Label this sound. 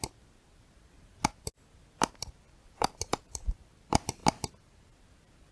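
clicks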